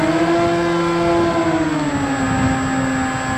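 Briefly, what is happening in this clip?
Electric motor and propeller of a Bix3 RC trainer plane heard from its onboard camera, a steady hum at low throttle.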